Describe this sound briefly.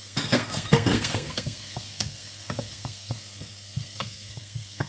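Garlic, onion and butter frying in a hot pot, a steady sizzle.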